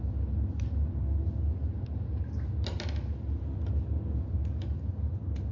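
Scattered small clicks and knocks from handling fishing gear over a steady low rumble; the sharpest knock comes about two and a half seconds in.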